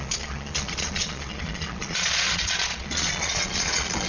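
A metal spoon and tongs clinking and scraping against a stainless steel saucepan and tray while opened clams are fished out, the shells clicking together, over a steady low rumble.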